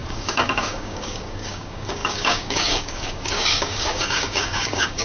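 A spoon scrapes and stirs dry, grainy sugar around a non-stick pan in irregular strokes and clicks: the sugar is being heated to melt into caramel.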